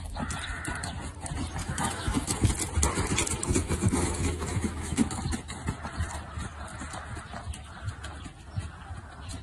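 A ridden horse's hoofbeats on a soft sand arena surface, a run of dull thuds that grow louder as the horse passes close, about two and a half to four and a half seconds in.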